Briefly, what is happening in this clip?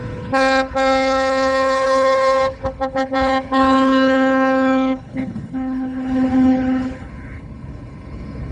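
Truck air horns sounding repeatedly as trucks drive out.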